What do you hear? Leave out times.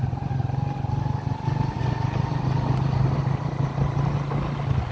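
Motorcycle engine running steadily under way, with a low, fast, even pulse.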